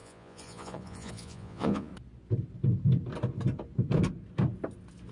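Keys jangling and a run of short knocks and thumps as someone gets into a car and settles into the front seat.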